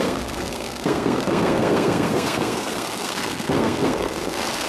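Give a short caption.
Fireworks display going off overhead: a dense, unbroken barrage of bangs and crackles from aerial shells bursting one after another, with no pause.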